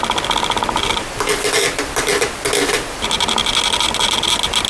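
Old typewriter ribbon being stripped off a metal Olivetti ribbon spool spinning on a pointed hand tool: a fast, continuous run of fine ticking and scratching as the ribbon unreels.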